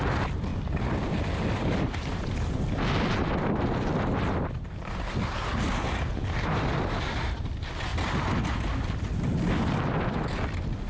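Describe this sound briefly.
Wind rumbling on an action camera's microphone at downhill speed, with Fischer RC4 WorldCup GS race skis scraping and hissing over hard-packed snow through a run of turns.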